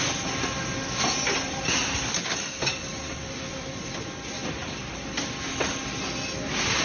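Industrial thermoforming machinery running: a steady mechanical rumble and hiss with a few faint steady tones and sharp clacks every second or so.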